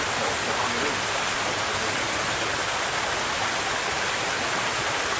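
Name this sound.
waterfall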